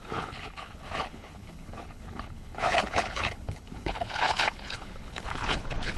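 A hiker's footsteps crunching on a gritty, rocky trail, a step about every half to one second, faint at first and getting louder from about two seconds in.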